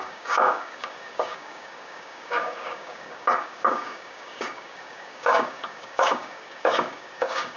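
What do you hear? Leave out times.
Kitchen knife dicing raw potato on a wooden cutting board.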